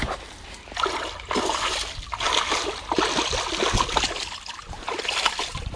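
Water splashing and sloshing in irregular bursts: a hooked pike thrashing at the surface as it is brought in to the bank.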